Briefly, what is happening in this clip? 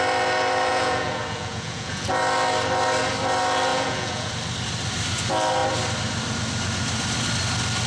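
Freight cars rolling past with a steady rumble of wheels on rail, while a multi-chime locomotive air horn sounds repeatedly. It gives two long blasts, a short one and a long one, the grade-crossing signal.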